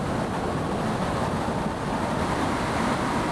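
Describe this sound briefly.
Heavy wind noise buffeting the microphone in an Ariel Atom's open cockpit at track speed.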